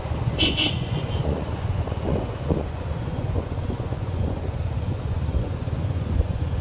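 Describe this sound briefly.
Road traffic: a steady low rumble of engines.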